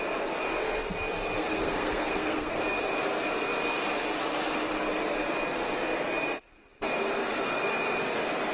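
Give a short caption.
Ultenic TS1 robot vacuum cleaner running steadily while it drives across the floor: an even suction rush with a constant high-pitched whine.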